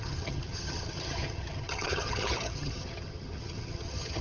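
Wind rumbling on the microphone, with one short splash about one and a half seconds in as a small bass is dropped back into the pond.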